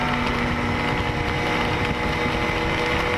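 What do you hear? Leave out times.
Triumph Speed Four's 600 cc inline-four engine heard onboard at track speed, with a constant rush of wind and road noise.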